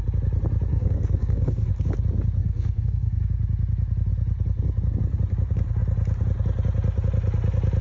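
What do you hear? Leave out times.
Polaris RZR side-by-side engine idling, a steady low rumble with no change in pace.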